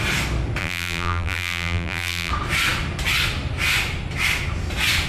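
A hand rubbing across wet window privacy film on glass in short, even strokes, about two a second, pushing out trapped air bubbles and water.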